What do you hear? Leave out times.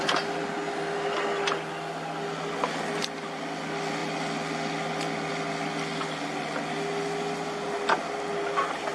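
JCB JS205SC and Komatsu PC75UU excavators running while digging soil: a steady engine drone with a whine held at one pitch.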